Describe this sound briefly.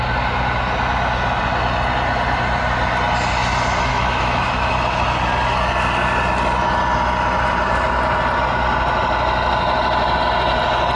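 Radio-controlled scale truck's sound module playing a steady diesel-engine sound through its small speaker as the model drives.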